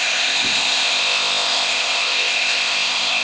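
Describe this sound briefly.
Electrolux Ergorapido cordless stick vacuum running steadily with a high motor whine as it picks up cream of wheat from a linoleum floor.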